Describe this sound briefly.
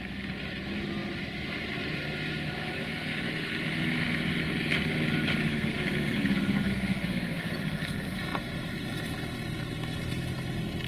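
Motor vehicle engine running with a steady rumble and hiss.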